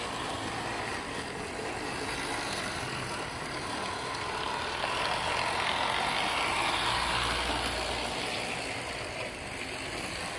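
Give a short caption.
Model diesel locomotive running on the layout track: the whir of its small electric motor and the rattle of its wheels.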